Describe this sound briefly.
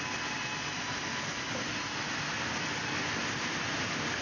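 Industrial band saw running steadily through a wooden slab, giving an even, unbroken hiss of blade and wood.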